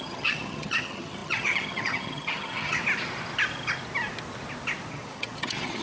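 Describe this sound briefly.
Birds calling.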